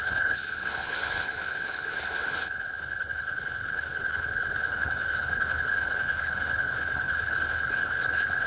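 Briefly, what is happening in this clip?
Airbrush spraying in short bursts of hiss as the trigger is pressed and released.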